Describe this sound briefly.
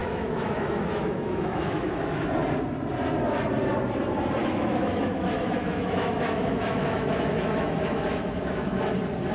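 Embraer E195-E2 twin-engine jet climbing out after takeoff at climb power: a loud jet rumble with a crackling edge.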